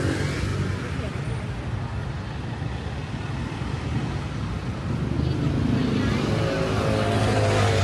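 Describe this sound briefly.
City street traffic: a steady engine rumble.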